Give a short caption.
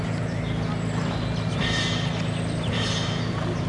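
Hoofbeats of a horse cantering on an arena's sand footing, with a few sharper knocks in the later part, over a steady low hum.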